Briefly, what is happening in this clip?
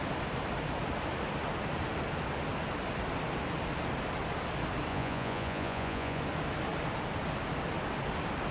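Steady rush of a shallow stream flowing over rocks, an even noise that does not change.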